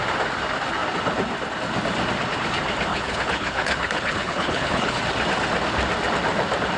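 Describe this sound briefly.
Jenz HEM 593 Cobra truck-mounted wood chipper running under load as its crane grab feeds logs and branches into the infeed: a loud, steady mix of engine and chipping noise.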